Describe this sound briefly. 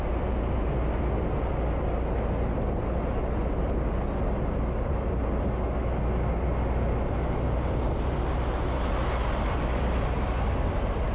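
A heavy semi-truck on the road: a steady, deep engine drone mixed with tyre and road noise.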